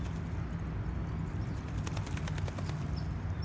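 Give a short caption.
Mallards quacking: scattered short quacks.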